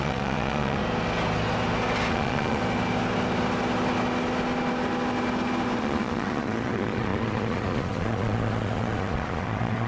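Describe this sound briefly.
Diesel engines of a dump truck and a road-paving machine running together in heavy, steady noise.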